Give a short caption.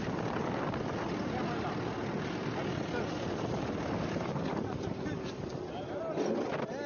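Tractor running as it drives along a dirt farm track, heard from on board as a steady, even noise, with wind buffeting the microphone.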